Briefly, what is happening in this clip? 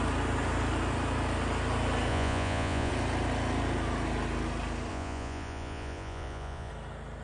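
Small garden tractor engine running steadily.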